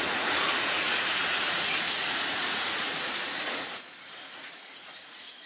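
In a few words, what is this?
freight train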